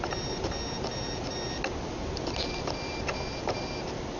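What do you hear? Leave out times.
Pages of a paperback book being flipped through by hand.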